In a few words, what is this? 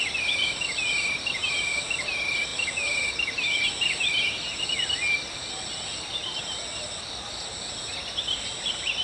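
birds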